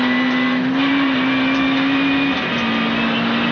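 Peugeot 106 rally car's engine pulling hard at a steady high note, heard from inside the cabin over the rush of gravel under the tyres. The engine note dips slightly about two seconds in, then holds steady again.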